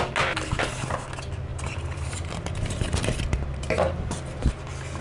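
Car speakers being unpacked from a white polystyrene foam insert: a sharp knock right at the start, then scattered light taps and rubs of the foam and speaker being handled.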